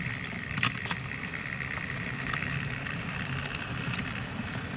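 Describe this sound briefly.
Model freight wagons rolling past on the track, a steady whirring rumble of wheels on rail.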